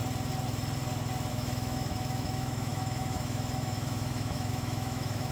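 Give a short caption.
Garden tractor engine running steadily at a constant speed, heard close up from the tractor being driven, with its even hum unchanged throughout.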